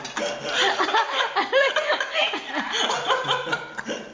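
Several people chuckling and laughing, mixed with bits of talk.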